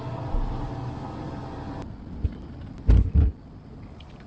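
Vehicle engine and road noise heard from inside the cab while driving. About halfway through, the engine hum drops away as the vehicle slows, and then come two loud low thumps.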